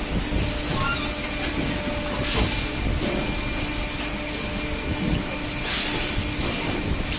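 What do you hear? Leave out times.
Automatic multi-station hydraulic deep-drawing presses for pots and pans running: a loud, steady machine hum with frequent short hisses of air and clanks.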